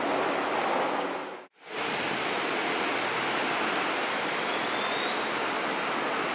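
Steady rushing noise of diesel locomotives running at a distance. The sound cuts out completely for a moment just under one and a half seconds in.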